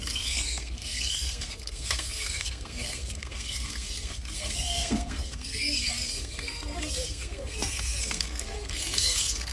Sound effects > Other mechanisms, engines, machines
ROBTMvmt-Samsung Galaxy Smartphone, CU Robot Dog Movements Nicholas Judy TDC
Robot dog movements. Recorded at Goodwill. Some faint children's voices in background.
Phone-recording, dog, movement, robot